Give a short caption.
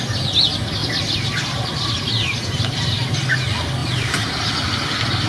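Many birds chirping, with short, quick calls overlapping one another, over a steady low hum.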